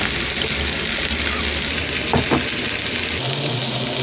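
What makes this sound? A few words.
sizzling meat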